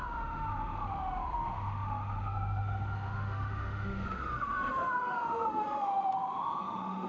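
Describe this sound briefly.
Fire truck siren.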